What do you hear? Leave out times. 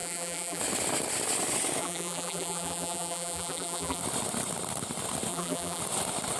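Ground fountain firework spraying sparks.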